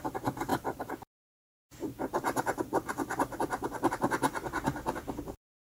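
A coin scraping the scratch-off coating from a paper lottery scratch card in rapid, quick back-and-forth strokes. The sound is faint and comes in two runs, broken by a short silent gap about a second in.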